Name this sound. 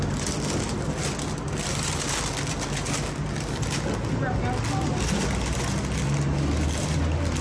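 paper wrapper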